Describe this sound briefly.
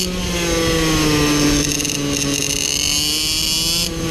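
IAME X30 Super 175 cc two-stroke shifter kart engine at racing speed, heard from on board.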